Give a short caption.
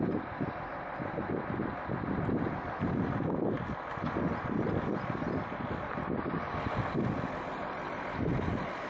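Steady drone of a nearby motor vehicle's engine.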